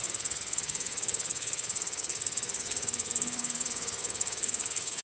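Night insects chirring: a steady, high-pitched trill with a rapid even pulse that cuts off suddenly near the end.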